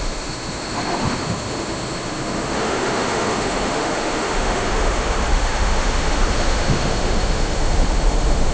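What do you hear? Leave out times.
Wind buffeting the microphone in gusts over a steady rushing noise, with a thin high whine that comes and goes.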